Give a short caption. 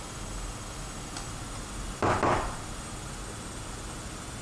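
A few sharp clicks and snaps from hands working stiff hookup wire and small tools at a robot's motor driver board.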